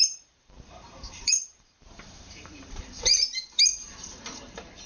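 Lovebirds giving a handful of short, sharp, high-pitched squeaky chirps, the loudest ones in a quick pair a little past the middle.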